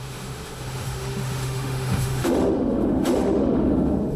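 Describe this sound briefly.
Smith & Wesson 629 .44 Magnum revolver fired in an indoor range.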